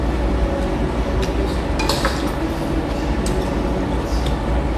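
Metal chopsticks and spoons clinking lightly against bowls and dishes a few times at a meal table, over a steady low background hum.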